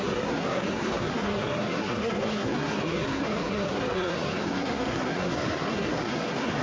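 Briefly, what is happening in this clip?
Industrial exhaust fan running steadily: a loud, even rush of air with a low rumble and faint steady hum tones.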